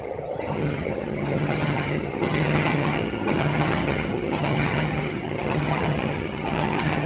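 JR East E233 series 7000 electric train pulling out of the platform: the whine of its motors and the rolling of its wheels as it picks up speed.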